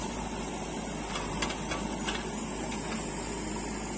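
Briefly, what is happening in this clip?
JCB 3DX backhoe loader's diesel engine running steadily under load while the backhoe digs a trench. A few sharp knocks stand out from the digging.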